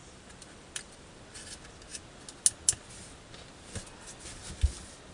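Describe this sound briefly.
Light clicks and rubbing from small objects being handled by hand, over a steady faint hiss.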